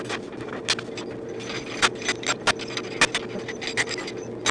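Irregular metallic clicks and clanks, about one a second, from the steel screw and handle of a homemade bench vise being turned and tightened, drawing the tail into the vise body.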